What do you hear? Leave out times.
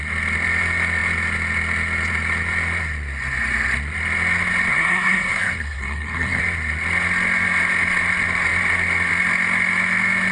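SYM Quadlander 300 ATV's single-cylinder engine running under way, heard from on board over steady wind and road noise.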